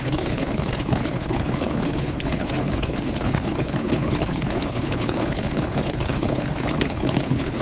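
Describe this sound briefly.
Steady rain falling on a car's roof and windows, heard from inside the cabin, with many small ticks over a steady low hum from the car.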